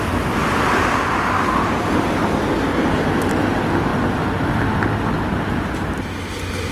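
Road traffic: cars driving along the street in a steady rush of tyre and engine noise, swelling about half a second in. Near the end the rush thins and a low hum comes in.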